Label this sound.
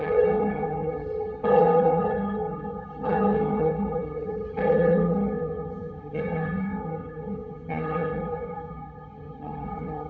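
church bell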